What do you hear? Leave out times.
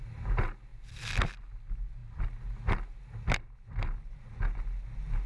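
Small boat's outboard motor running at speed, a steady low rumble muffled by a waterproof camera housing, with the hull banging irregularly over wind chop.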